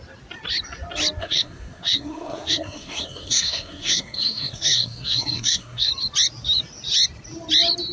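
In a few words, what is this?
bulbul chicks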